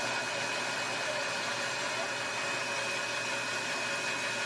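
Dog grooming blower (high-velocity pet dryer) running steadily, its hose blasting loose shedding undercoat out of a Siberian husky's coat: a constant rush of air with a steady high motor whine over it.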